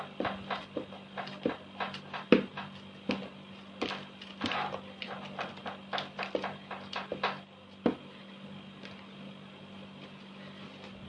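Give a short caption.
Clicks and taps of hands working with utensils and packaging at a kitchen counter.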